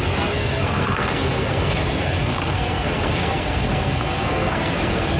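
Steady low rumble of indoor store background, with faint scattered clicks and rustles as plastic blister-packed toy cars are handled on their display pegs.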